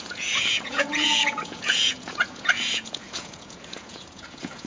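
Several short, harsh bird calls in quick succession during the first three seconds, over the light slapping of Cape penguins' feet on wet concrete; after that only the patter of feet remains.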